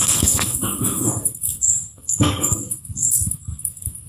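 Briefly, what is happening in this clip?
Light rustling and scuffing of small dogs moving on a leaf-strewn path.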